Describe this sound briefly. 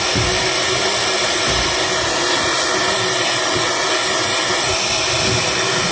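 A small handheld gas torch's flame hissing steadily as it heats a silver ring shank to flow solder into a void left by a casting defect.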